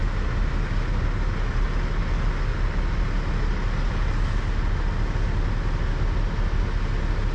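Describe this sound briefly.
Grove mobile crane's diesel engine running steadily, holding a suspended chiller on the hook.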